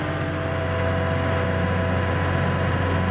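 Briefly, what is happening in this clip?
A passenger boat's engine running steadily under way: a constant low drone with a steady whine above it.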